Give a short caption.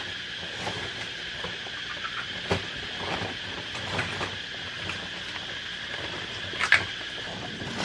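A machete slashing at undergrowth and dry leaf litter.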